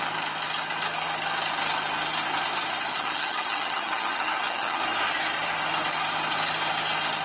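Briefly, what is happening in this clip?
Air drill rig running steadily while its air hammer drills through limestone: a constant engine drone under a wide hiss of high-pressure air blowing the cuttings out of the hole.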